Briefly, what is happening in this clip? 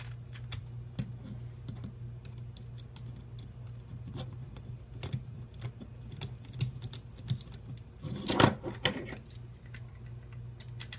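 Light clicks and scrapes of a small screwdriver and plastic parts being handled as screws are driven into a 3D-printed plastic extruder hub.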